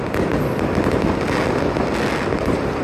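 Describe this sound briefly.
Many fireworks and firecrackers going off at once: a dense, unbroken crackle of pops and bangs.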